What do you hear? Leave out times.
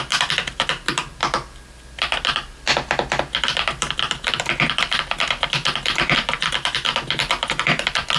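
Fast typing on a KBDfans Tofu 65% aluminium mechanical keyboard with lubed (Krytox 205g0) Drop Holy Panda tactile switches, an aluminium plate and GMK keycaps: a dense run of keystrokes broken by a few short pauses.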